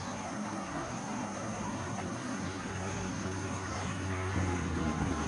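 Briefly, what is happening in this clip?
A motor vehicle going by.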